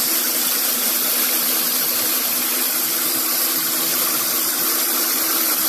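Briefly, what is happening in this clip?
2007 Jeep Grand Cherokee engine idling steadily, heard close to its spinning accessory-drive pulleys.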